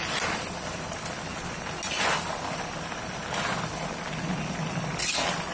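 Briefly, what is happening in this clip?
Metal spatula scraping and clinking irregularly against a large aluminium wok while chop suey vegetables in cream sauce are stirred, with a low sizzle from the pan underneath.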